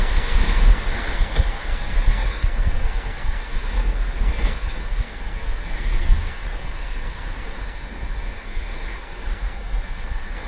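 Whitewater rushing and splashing around an inflatable oar raft as it runs a river rapid, with wind and spray buffeting the camera microphone and a deep rumble from the wind noise. The water is loudest near the start and eases as the raft moves into the choppy tail of the rapid.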